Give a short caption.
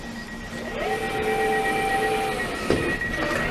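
London Overground Class 710 train's sliding passenger doors closing.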